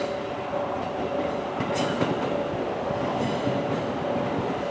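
JR Central electric train rumbling as it pulls into the station, with a few brief high scrapes from the wheels. A level-crossing bell dings steadily, about twice a second.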